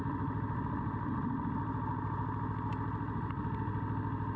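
Motorcycle engine idling steadily, with an even rapid pulse.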